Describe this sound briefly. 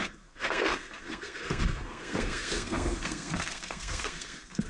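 Irregular rustling, scuffs and small knocks from people moving about in a small rock-cut chamber, with handling of the hand-held camera.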